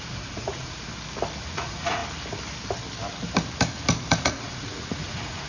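Utensils clinking and knocking against dishes as food is served: scattered light clicks, then a quick run of about five sharp knocks a little over three seconds in, over a steady low hum.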